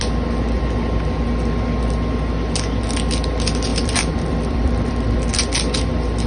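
Plastic wrapping being peeled off a Mini Brands toy capsule ball: a few short crinkles and crackles, clustered about three seconds in, around four seconds and near six seconds, over a steady low hum.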